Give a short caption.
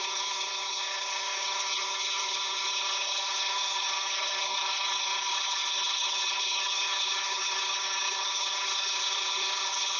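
Electric scroll saw running at steady speed while its blade cuts a thin wooden board: a loud, even buzzing hum.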